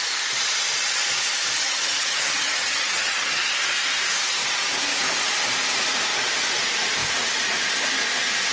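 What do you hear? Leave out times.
Steam locomotive letting off steam: a loud, steady hiss that holds almost the whole time.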